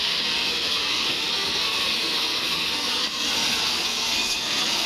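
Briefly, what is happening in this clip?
Large sawmill bandsaw, driven by a stationary engine, running steadily while its blade saws trembesi (rain tree) timber.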